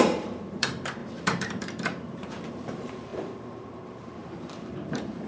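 KONE hydraulic service elevator, with a loud clattering rattle of the car and its doors in the first half-second. Several sharp clicks follow, then a faint steady hum and one more sharp click near the end.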